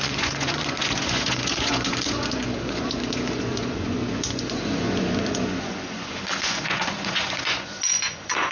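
Plastic zip-top bag crinkling and rustling as it is pressed flat to push the air out and sealed. About six and a half seconds in comes a run of sharper crackles and taps.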